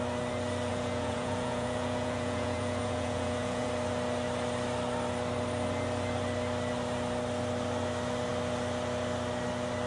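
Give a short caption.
Arjes VZ 950 Titan twin-shaft shredder running at a steady pitch: a loud, constant drone made of several even hums over a dense noise, with no knocks or changes.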